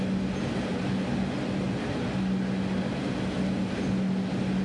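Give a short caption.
Diesel railcar running at speed, heard from inside the car: a loud, steady drone with one strong hum and an even rumble of wheels on rail, with no let-up. The train is in a tunnel, which keeps the noise loud and close.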